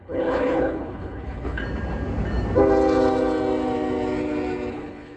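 CSX freight locomotive's multi-chime air horn sounding a short blast, then a long blast beginning about three seconds in, over the low rumble of the approaching train.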